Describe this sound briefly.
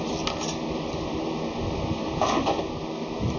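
A few light clicks and knocks of hand tools being picked up and handled on a workbench, over a steady background hum.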